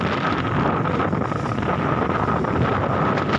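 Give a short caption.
Motorcycle under way on the road.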